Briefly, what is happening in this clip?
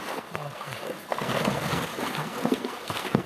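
Snow shovels splashing and sloshing water in an open hole in the ice, with irregular splashes and dripping.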